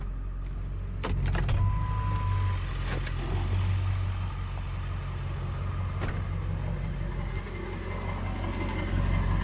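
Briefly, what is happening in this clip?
Truck engine running at low speed as it backs a dump trailer up a short distance, the rumble rising and easing, with a few clicks and knocks.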